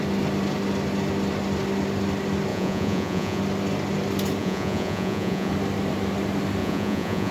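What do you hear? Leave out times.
Battery-plastic washing and recycling line running: a loud, steady hum of its electric motors and machinery.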